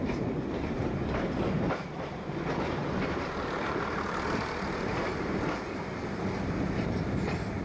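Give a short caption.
Class 101 first-generation diesel multiple unit pulling away from a stand, its underfloor diesel engines working under load.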